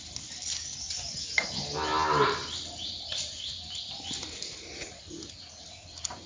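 A cow moos once, a single call of about a second, about one and a half seconds in. Birds chirp throughout.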